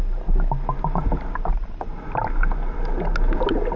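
Muffled underwater sound picked up by a GoPro submerged in its waterproof housing: a steady low rumble with scattered soft clicks and knocks. The loudest knock comes about two seconds in.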